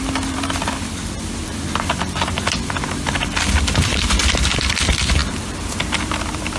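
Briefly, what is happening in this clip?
Irregular sharp taps and clicks of a Java sparrow pecking at and stepping about on cloth house slippers.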